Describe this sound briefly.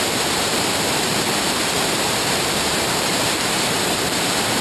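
River rapids rushing steadily: whitewater tumbling over rocks into a pool, an even, unbroken noise of running water.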